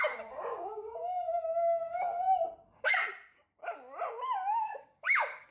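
Staffordshire bull terrier vocalizing excitedly: a few sharp barks and yips, with a long, steady howl held for over a second about a second in. She is excited at being offered a walk.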